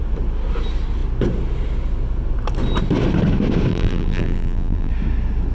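Handling noise of a gas pump nozzle: a few light knocks, then a burst of clunks and clatter about three seconds in as the metal spout is worked into the opening of a plastic gas can. A steady low hum runs underneath.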